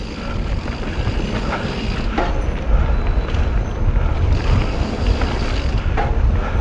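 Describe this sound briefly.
Ride noise from a mountain bike descending a dirt singletrack: wind buffeting the rider-mounted camera microphone as a steady rumble, with tyres running over the dirt and small rattles and creaks from the bike.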